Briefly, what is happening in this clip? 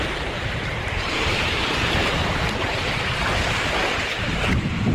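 Small waves breaking and washing over a pebble shore.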